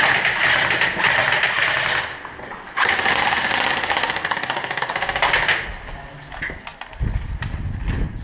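Airsoft rifle firing on full auto in two long, rapid bursts, one after the other, followed by scattered clicks and low handling noise near the end.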